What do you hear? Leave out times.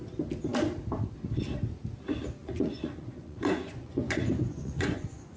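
Homemade bench clamp being tightened: bent threaded-rod handles turned through their nuts, giving irregular metal clicks and knocks against a wooden jaw, with a low rattle between them.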